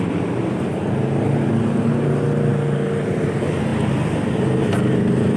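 Road traffic close by: a car's engine running as it passes, with steady traffic hum and a short knock about four and a half seconds in.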